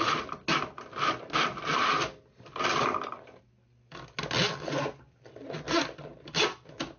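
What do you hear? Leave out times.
Ryobi 25 ft drain snake's steel cable being worked back out of a clogged PVC AC condensate drain line.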